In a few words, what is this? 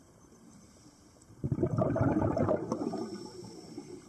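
scuba bubbles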